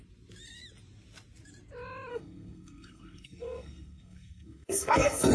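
A cat meowing: a few short, faint mews, then two clearer meows about two and three and a half seconds in. A much louder voice-like sound comes near the end.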